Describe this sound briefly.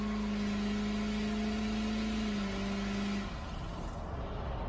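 Tuned turbo-diesel pickup engine, which the owner rates at 700–800 hp, pulling at full throttle. Its pitch climbs in steps through the gears, holds a steady note.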